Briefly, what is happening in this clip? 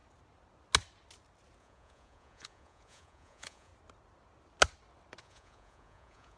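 Bulgarian winged hatchet on a freshly carved green-wood field handle chopping and splitting wood on a chopping stump.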